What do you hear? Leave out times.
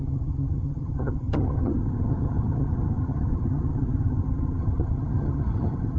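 Freight train of autorack cars rolling past at a grade crossing.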